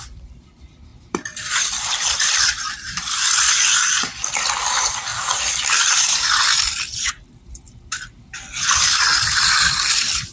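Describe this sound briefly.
Steel hand trowel being drawn over wet, freshly poured concrete to smooth and finish the slab.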